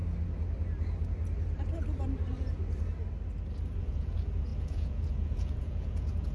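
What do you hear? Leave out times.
Loud, steady low rumble of a ferry's open deck, with passengers' voices faint in the background.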